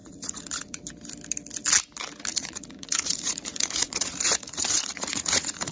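Foil booster-pack wrapper being torn open and crinkled by hand: scattered crackles at first, a sharp snap about one and a half seconds in, then a dense run of crackling.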